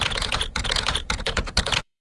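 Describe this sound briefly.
Computer keyboard typing.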